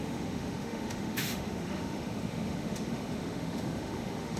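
Steady hum of a room air-conditioning unit, with a few faint clicks and a brief hiss about one and a half seconds in.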